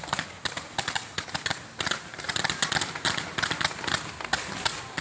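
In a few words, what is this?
fireworks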